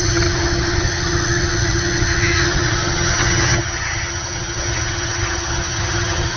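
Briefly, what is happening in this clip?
Align T-Rex 500 electric radio-controlled helicopter hovering: a steady rotor buzz with a high motor whine, its pitch creeping slowly upward.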